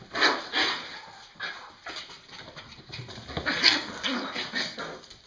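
Morkie puppies playing, making a few short dog noises, one of them a thin whimper about four seconds in.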